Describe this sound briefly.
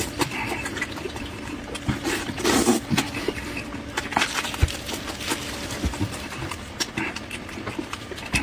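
Close-up chewing and lip-smacking on braised sheep head meat, with irregular crackling and clicking as gloved hands tear the meat and skin off the head. A faint steady hum runs underneath.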